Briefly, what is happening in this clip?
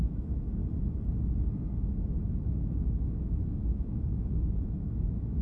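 Cabin noise of a Boeing 737-300 on approach with its flaps extended: a steady low rumble of airflow and engines.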